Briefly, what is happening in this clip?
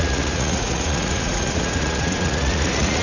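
Small electric motor of a remote-control toy monster truck whining, its pitch rising and falling again and again as it speeds up and slows down.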